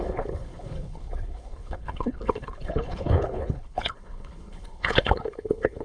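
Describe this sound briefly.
Underwater sound picked up by a freediver's camera as he hauls in his speargun reel line: a low, muffled rush of water with scattered clicks and knocks.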